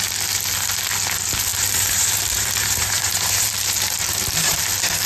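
Chopped onions sizzling steadily in hot rice bran oil in a kadai, with a few faint crackles through the hiss.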